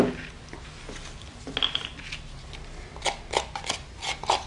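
A thump as something is set down on the tabletop, then from about three seconds in a utensil scraping and clicking against a glass jar, several strokes a second, as patching-compound powder and water are stirred together.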